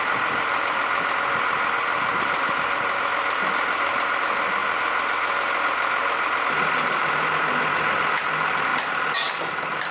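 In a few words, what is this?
motor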